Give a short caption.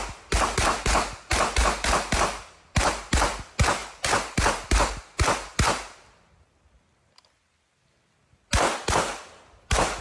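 Gunshots from a CZ Scorpion carbine fired in quick strings of rapid shots with short pauses between them, each crack ringing off the range.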